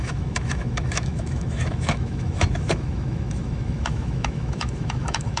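Irregular sharp plastic clicks and taps from a hand pressing on the fuses and plastic housing of a Ford Super Duty battery junction box while seating it, over a steady low rumble.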